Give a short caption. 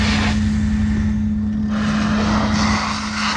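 Fire engine's engine and water pump running steadily to supply a hose line, a constant low drone, with a varying hiss above it.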